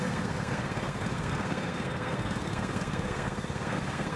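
Mini bike's small single-cylinder engine running steadily under way, a fast, even putter heard from the rider's seat.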